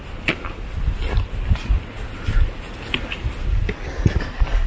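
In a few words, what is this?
footsteps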